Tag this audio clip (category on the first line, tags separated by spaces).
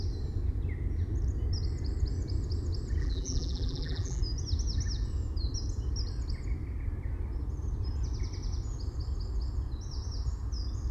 Soundscapes > Nature
field-recording nature meadow raspberry-pi soundscape alice-holt-forest natural-soundscape phenological-recording